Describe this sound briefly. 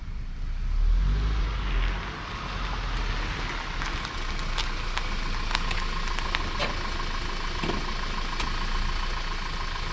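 A 2013 Audi A4 running as it pulls into a driveway, stops and idles.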